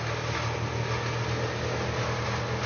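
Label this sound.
truck engine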